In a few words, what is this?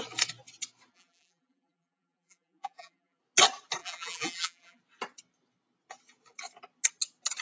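plastic wrap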